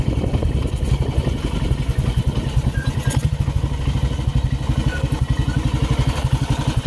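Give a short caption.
Motorcycle engine running at low revs with a steady, even beat, the bike slowed to a stop.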